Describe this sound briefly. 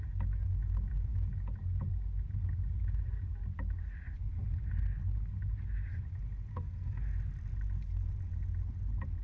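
Low, steady rumble of a fishing boat under way, its motor running with the rush of water against the hull, and a few faint knocks.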